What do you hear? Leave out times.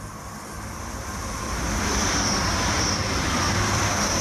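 Two trains passing at speed, one after the other.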